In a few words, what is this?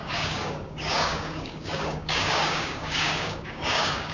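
concrete screed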